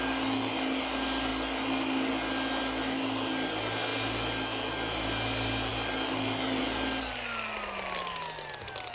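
Electric paint polisher running steadily with its pad working across a car's painted panel at a lowered speed, on a quick pass to work out the leftover polish residue. About seven seconds in it is switched off and its whine falls in pitch as the motor spins down.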